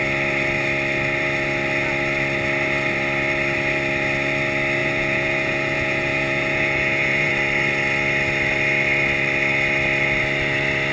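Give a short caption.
Yamaha 40 hp outboard motor throttling up.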